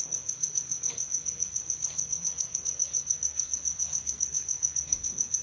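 A cricket chirping in a steady, even high-pitched trill of about eight pulses a second.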